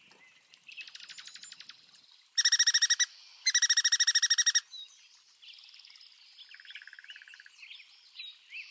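Small songbirds chirping and calling, with a fast trill about half a second in. Two loud, harsh, rapid trills come about two and a half and three and a half seconds in and are the loudest sounds, and a lower, softer trill follows near the end.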